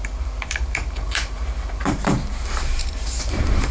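Several light, sharp clicks in the first second and a half, then a couple of duller knocks about two seconds in, from handling a smartphone with a keyboard's USB cable and a USB-C OTG adapter being plugged into its port.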